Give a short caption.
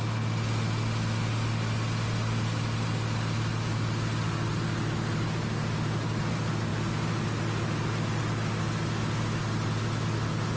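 International 686 tractor engine running steadily under load, driving a mounted New Idea corn picker through standing corn.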